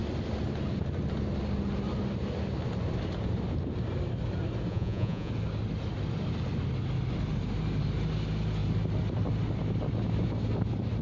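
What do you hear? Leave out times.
Road vehicle's engine running steadily at speed, with wind buffeting the microphone.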